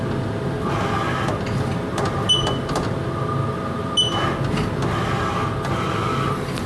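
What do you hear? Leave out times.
Haas TM-1 CNC mill running a Renishaw probing cycle: a steady machine hum with the axis motors whining as the probe moves around the aluminium block.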